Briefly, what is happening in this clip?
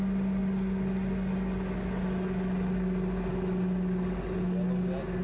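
Boeing 717-200 cabin beside its tail-mounted Rolls-Royce BR715 turbofan at taxi power.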